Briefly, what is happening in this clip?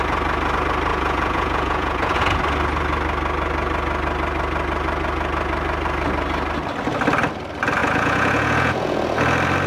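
The small engine of a homemade miniature tractor running steadily.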